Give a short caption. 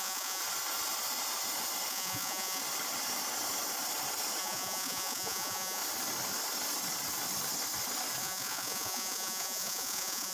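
CNC cutting torch cutting through steel plate, a loud steady hiss of the cutting jet.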